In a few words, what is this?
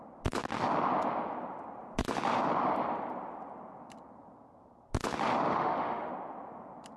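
pistol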